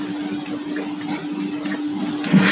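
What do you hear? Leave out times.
Low-level handling noise over a steady low hum: a few faint clicks of small parts on the desk.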